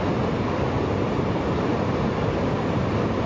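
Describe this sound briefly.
Waterfall running high with spring snowmelt: a steady, loud rush of falling and churning water.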